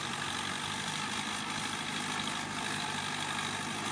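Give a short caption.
Caterpillar D3K crawler bulldozer's diesel engine running steadily as the machine pushes a load of dirt and rock with its blade.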